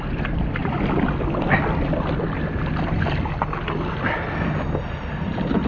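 Motorboat running on open water: a steady engine drone with wind buffeting the microphone.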